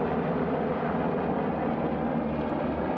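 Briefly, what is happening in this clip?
An aircraft, most likely a helicopter, passing overhead: a steady engine drone that runs through the whole stretch, its pitch drifting slowly downward.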